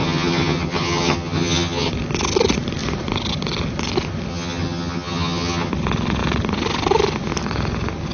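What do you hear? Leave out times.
A tabby-and-white domestic cat purring steadily while being stroked on the head.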